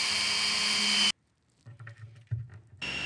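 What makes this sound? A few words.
drill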